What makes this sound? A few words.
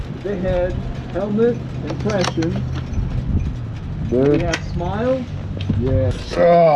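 voices, motorcycle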